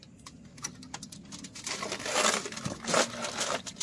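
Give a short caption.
Aluminium foil crinkling as hands press it around the rim of a foil-sealed pot.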